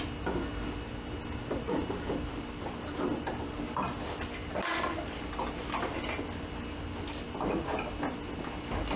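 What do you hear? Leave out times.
Engine-bay parts of an air-cooled VW Beetle being refitted by hand: scattered metallic clicks, knocks and rattles as hoses and parts are handled and fastened.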